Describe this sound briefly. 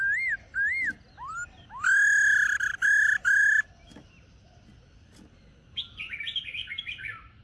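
Black-throated laughingthrushes calling.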